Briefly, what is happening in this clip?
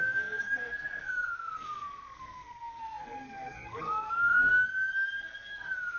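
Police car siren on a slow wail.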